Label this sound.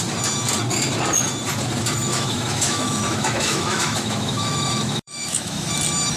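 reversing alarm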